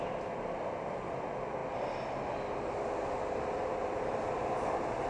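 Interior running noise of a Rotterdam RET metro car: a steady rumble of wheels and running gear with a faint steady hum, growing slightly louder toward the end.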